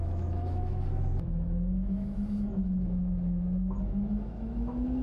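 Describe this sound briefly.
Heil Freedom rear-loader garbage truck running a packing cycle: the truck's engine revved up driving the hydraulic pump, a loud mechanical drone.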